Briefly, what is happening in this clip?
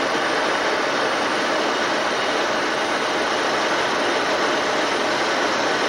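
Cockpit noise of a fighter jet in flight, heard from inside the canopy: the engine and rushing airflow make a steady, unbroken noise at an even level.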